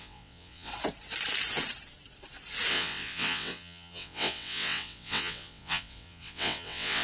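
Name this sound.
chopping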